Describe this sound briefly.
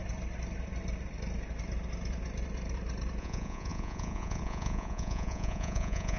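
1954 Willys pickup's engine idling steadily with the hood open.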